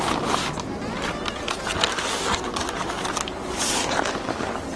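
Butcher paper crinkling and rustling in a run of short, irregular crackles as a wrapped brisket is opened up.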